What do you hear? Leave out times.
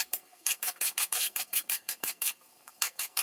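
Metal spatula scraping and stirring in a metal wok of sautéing chopped onion.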